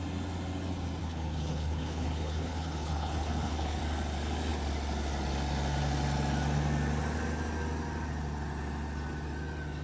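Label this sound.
tractor engine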